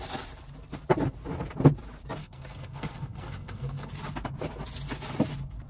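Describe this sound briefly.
Groceries being unpacked by hand: a plastic shopping bag rustling and items being picked up and set down.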